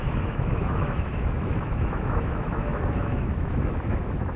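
Wind buffeting the microphone on the bow of a motor yacht under way, a gusty low rumble over a steady rush of air and water.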